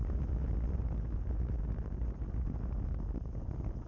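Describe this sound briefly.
Motorcycle riding at speed, heard from a camera mounted low beside the front wheel: a steady heavy low rumble of wind on the microphone mixed with engine and tyre noise.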